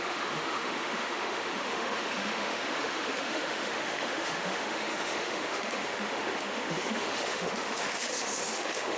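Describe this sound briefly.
Stream water flowing.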